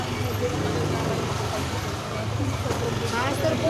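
Motor scooter engine running steadily at low speed, with people's voices around it.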